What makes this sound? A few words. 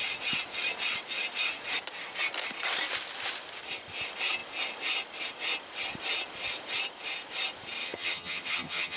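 hand saw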